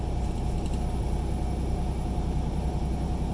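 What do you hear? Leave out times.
Truck engine and road noise heard from inside the cab while driving on the highway: a steady low drone with a few steady engine tones.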